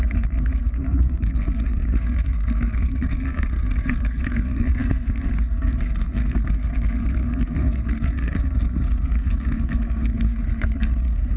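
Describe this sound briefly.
Steady loud rumble of wind buffeting the microphone of a camera on a mountain bike descending a loose gravel track, mixed with tyre and frame noise.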